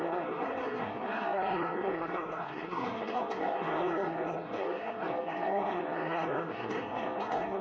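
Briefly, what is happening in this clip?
Church tower bells being change-rung: the bells strike one after another in rows that mostly run down in pitch from the highest bell to the lowest.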